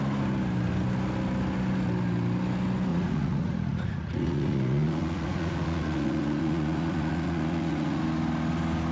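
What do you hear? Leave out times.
Rice harvester engine running steadily.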